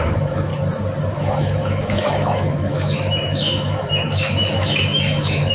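A wooden spoon knocks once against a pot of milk being stirred. About halfway in, faint, quick bird chirps start repeating over a low steady hum.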